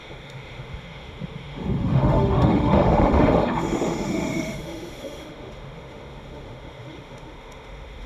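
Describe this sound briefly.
Scuba diver breathing through a regulator underwater.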